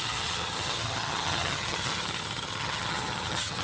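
Steady hum of an engine-driven compressor running the pneumatic olive-harvesting rakes, with one sharp click about three and a half seconds in.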